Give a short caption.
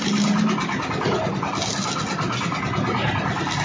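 Stick welding arc crackling and sputtering against steel, with brighter spells of sizzle several times, over a steady low hum.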